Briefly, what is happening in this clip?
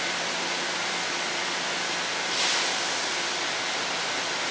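Rokumon sightseeing train, a converted 115-series electric train, standing at the platform with its equipment running: a steady hiss with a faint low hum that comes and goes.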